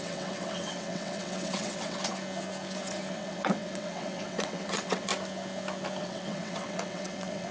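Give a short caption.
A few sharp clicks and light taps from a drawing sheet and pencil being handled on a wooden desk.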